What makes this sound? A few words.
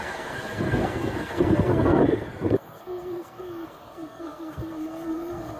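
passenger train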